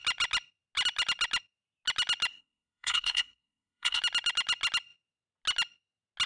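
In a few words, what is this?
woodpecker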